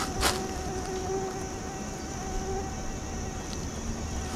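Insects buzzing steadily: a constant high-pitched drone from the woods, with a lower fly-like buzz hovering near the microphone. One footstep crunches on dry ground about half a second in.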